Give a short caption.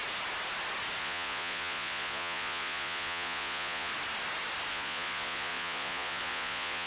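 Loud, steady hiss on the onboard camera of a Reptile Dragon 1200 FPV plane in flight.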